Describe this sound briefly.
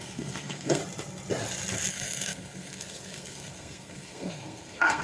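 Chopped onion, garlic and green chilli sizzling in hot oil in a steel kadhai covered with a steel plate lid.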